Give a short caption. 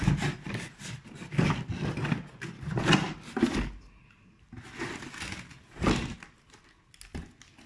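Handling noise of a taped cardboard parcel box being opened and a shrink-wrapped Blu-ray box taken out: irregular scrapes, plastic and cardboard rustles, and knocks on the table.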